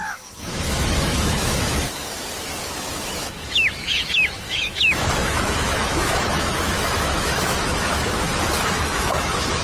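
A quick run of four or five high, falling bird chirps about four seconds in, over a steady noisy rush of outdoor ambience that cuts in and out with the edits.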